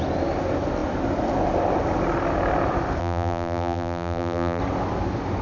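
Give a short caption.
MD500E police helicopter flying by, its rotors and turbine engine sounding steadily, rising and falling a little in loudness.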